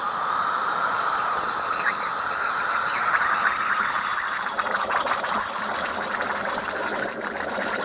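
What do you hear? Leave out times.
A can of compressed-air duster, held to release its liquid propellant into a glass, spraying in a steady hiss with a faint whistling tone.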